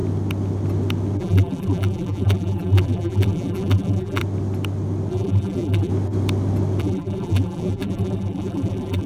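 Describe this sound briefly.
Cabin drone of an ATR 72 turboprop in flight: the engine and propeller make a deep, steady hum over a constant rumble, unchanging throughout.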